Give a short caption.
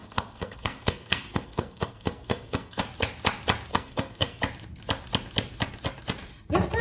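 A tarot deck being shuffled by hand.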